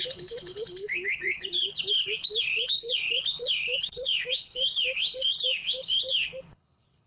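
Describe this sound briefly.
A coucal's deep hooting call.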